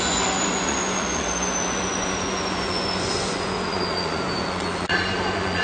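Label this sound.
train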